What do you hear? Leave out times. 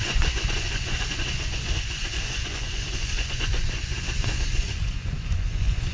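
Wind buffeting a GoPro's microphone as a wakeboard is towed across lake water, with a steady rumble and the continuous hiss of the board's spray.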